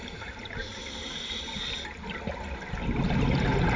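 A scuba diver's regulator breathing underwater: a hissing inhalation about a second in, then a low, swelling rumble of exhaled bubbles near the end.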